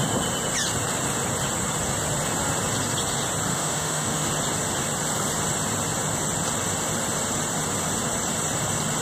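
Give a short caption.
Steady high-pitched insect chorus.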